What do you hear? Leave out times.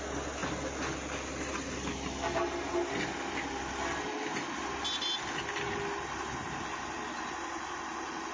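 Heavy diesel machinery running: a JCB backhoe loader's engine working under load as it digs, with occasional knocks and clanks.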